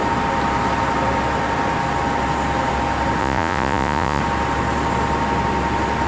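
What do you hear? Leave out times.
Boeing 737-700 jet whine during pushback: a steady high tone over a constant rushing hiss, with no rise or fall in pitch.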